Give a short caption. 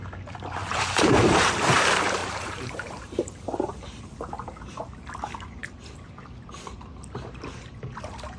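Pool water sloshing and splashing as a dog wades and swims with a plastic tub.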